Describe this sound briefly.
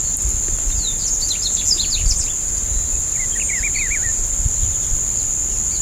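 Outdoor field ambience.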